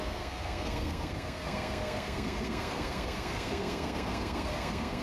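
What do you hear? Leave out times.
Running noise heard from inside an 8500-series electric train car (8531F, Hitachi traction motors).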